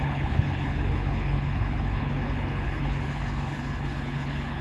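Diesel passenger train engine running steadily at a distance as the train approaches, a low even drone. A single brief click about half a second in.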